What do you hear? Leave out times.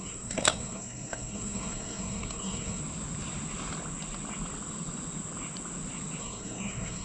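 Crickets chirring steadily in a continuous high-pitched drone.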